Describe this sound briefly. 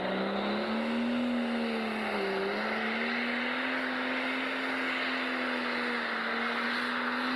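Turbocharged diesel engine of a Pro Stock pulling tractor running flat out under heavy load as it drags the weight-transfer sled.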